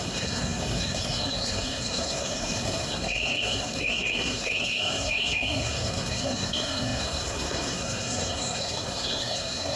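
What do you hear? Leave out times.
Steady sound of running water, with a small bird chirping in four short series of four or five quick notes each.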